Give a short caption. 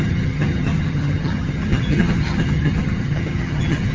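Freight train wagons rolling past.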